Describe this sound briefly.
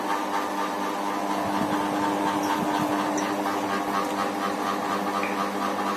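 GMC FC08-80 mini ceiling fan running steadily: a hum of several steady tones over an even rushing noise.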